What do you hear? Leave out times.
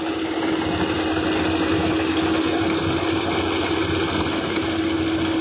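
Kubota DC-35 combine harvester running while it cuts and threshes rice: a loud, steady machine drone with a constant whine.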